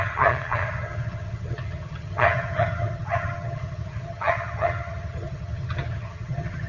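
Dogs barking in quick bursts of two or three barks, several bursts with short pauses between, over a steady low hum.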